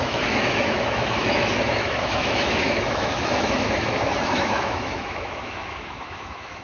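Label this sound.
train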